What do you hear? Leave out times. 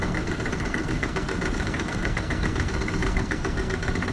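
Single-cylinder diesel engine of a Kubota RT120 walking tractor running steadily while hauling a loaded trailer through mud.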